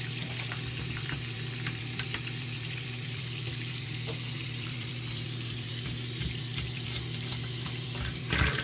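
Bathroom faucet running a steady thin stream into the sink drain over a constant low hum, with scattered small clicks and a brief louder noise about eight and a half seconds in.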